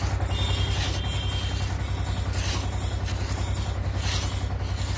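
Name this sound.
hand saw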